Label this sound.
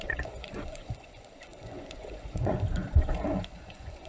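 water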